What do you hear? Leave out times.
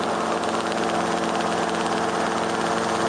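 Aircraft rotors running steadily: several steady tones over an even rushing noise.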